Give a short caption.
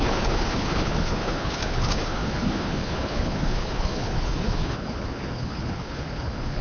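Forest ambience.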